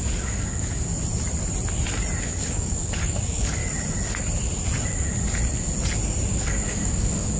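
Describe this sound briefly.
Tropical forest insects, crickets or similar, holding one steady high-pitched drone.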